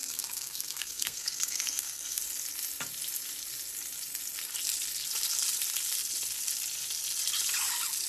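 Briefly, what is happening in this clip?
Sausages frying in hot oil in an aluminium frying pan: a steady sizzle full of small pops, with now and then a fork moving and turning the sausages in the pan.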